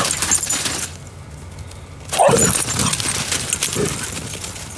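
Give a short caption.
Footsteps crunching over thin snow on grass, a quick run of crunches that stops for a moment.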